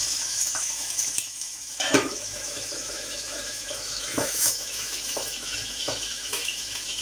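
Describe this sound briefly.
Boiled lentils tipped from a steel pot into a pot of soup.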